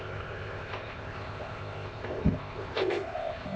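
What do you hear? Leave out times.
John Deere 5065 tractor's diesel engine running steadily at low speed, heard from the driver's seat.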